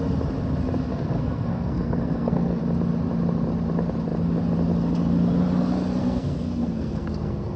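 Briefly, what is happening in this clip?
Twin-turbo LSX V8 of a Chevelle running on track at moderate revs, its pitch dropping and climbing again with gear changes and throttle.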